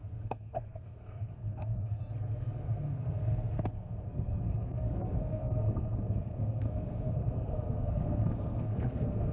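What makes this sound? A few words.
wind noise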